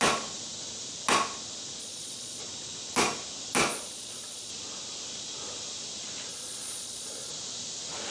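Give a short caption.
Blacksmith's hammer striking hot steel on a steel anvil, shaping the piece.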